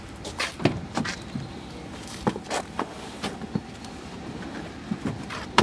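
Driver's door of a panel van being opened and someone climbing into the seat: a series of clicks and knocks, ending in the loudest thump near the end as the door is shut.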